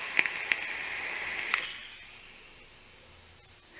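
Air drawn through a USV RDA's airflow slots during an inhale on a squonk mod, with the airflow closed down to only the middle section. It is a faint, smooth hiss with a few small clicks, and it stops about two seconds in.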